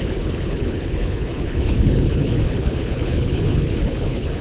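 Heavy thunderstorm rain falling steadily in big drops, with a low rumble underneath that swells slightly about two seconds in.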